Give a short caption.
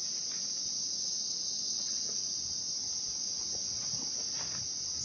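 Steady, unbroken high-pitched drone of an insect chorus, with faint soft clicks and smacks from a young macaque drinking milk from a carton.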